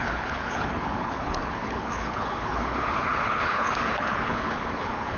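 Steady rush of distant road traffic, swelling a little past the middle as a vehicle goes by, with faint, short, high chirps of small birds now and then and a few sharp clicks near the start.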